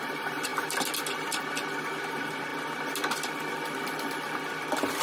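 A steady mechanical hum, with scattered light clicks and scrapes of a plastic back nut being turned by hand onto the plastic thread of a toilet siphon under the cistern.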